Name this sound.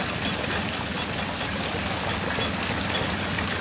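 boat engine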